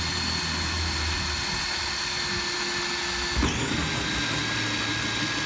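Cordless drill running a hole saw into the high-density polyethylene wall of a cistern tank, a steady whir; a little past halfway its pitch dips briefly as the saw loads up, then it runs on steadily.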